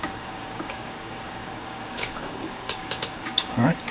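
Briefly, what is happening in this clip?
Scattered light clicks and taps as small rubber grommets are pressed by hand into holes in a vintage Vespa's steel body panel, over a faint steady hum.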